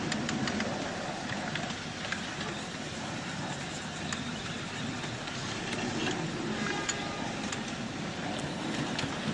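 7¼-inch gauge miniature railway train running along its track: a steady rumble of wheels and rolling stock, with irregular sharp clicks over the rail joints.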